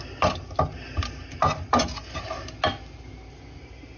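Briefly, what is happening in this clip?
Wooden utensil knocking against a frying pan while cherry tomatoes are turned in it.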